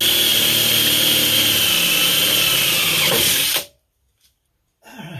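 Cordless drill running steadily against the metal trike frame for about three and a half seconds, its whine sagging slightly, with a sharp click shortly before it stops.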